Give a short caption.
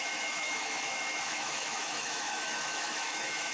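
Handheld hair dryer running steadily as it dries a French bulldog's coat: an even rush of air with a faint high whine.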